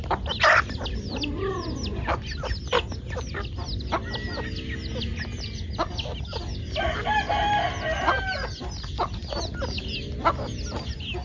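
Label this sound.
chickens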